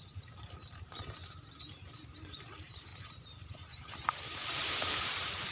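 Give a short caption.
Munias (emprit) caught in a mist net calling in a quick, steady series of thin high chirps.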